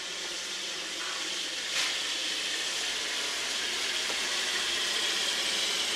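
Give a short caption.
A Shay geared steam locomotive rolls past close by with its log cars, a dense rush of hiss and running noise with a few knocks.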